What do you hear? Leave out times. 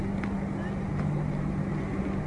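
A steady low mechanical hum, like an engine running nearby.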